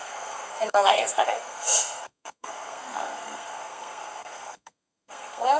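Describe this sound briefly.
A woman's voice in short, broken bits of talk over a steady hiss, with the sound cutting out completely several times, as happens with a live-stream phone recording.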